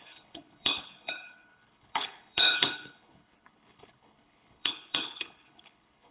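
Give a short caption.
Metal utensil clinking against a stainless steel mixer-grinder jar as mango pieces are put in.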